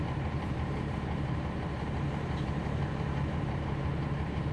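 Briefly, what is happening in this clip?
NABI 416.15 (40-SFW) transit bus heard from inside the cabin, its Cummins ISL9 diesel engine running steadily at an even level.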